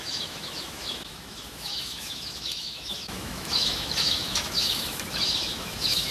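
Small bird chirping over and over in short, high chirps, faint at first and then louder and regular at about two to three chirps a second, over steady low background noise.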